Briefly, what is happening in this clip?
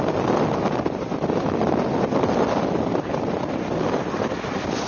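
Strong storm wind blowing across the microphone: a loud, steady rush of wind noise.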